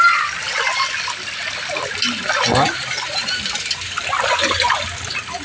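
Pangas catfish feeding at a pond's surface: scattered small splashes and gulps of water, with a louder splash about two and a half seconds in.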